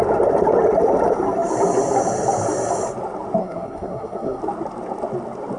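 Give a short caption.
A scuba diver breathing underwater beside the camera.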